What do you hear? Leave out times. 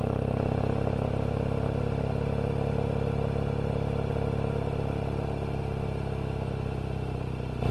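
BMW R nineT Urban G/S's boxer twin engine running under way, heard from the rider's seat.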